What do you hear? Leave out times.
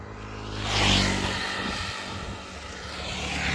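Motor vehicles passing by: two swells of engine and road noise.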